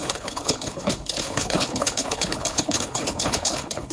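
Wire balloon whisk beating mashed potatoes in a stainless steel pot, a fast, steady run of clicks as the wires strike the pot's sides. The potatoes are being whipped with milk and butter into a smooth purée.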